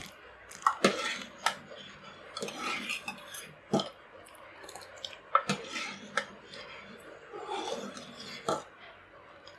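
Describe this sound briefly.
Steel ladle stirring in a stainless-steel pot of milk that is curdling with lemon juice, scraping and clinking irregularly against the pot's side and bottom.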